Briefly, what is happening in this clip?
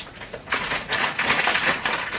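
Rustling from a polyester duvet cover being handled.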